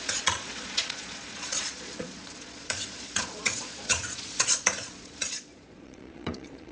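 Squid and vegetables sizzling in a wok while a metal spatula scrapes and tosses them in regular strokes, about two a second. The sizzle cuts off suddenly about five seconds in, and a single knock follows a second later.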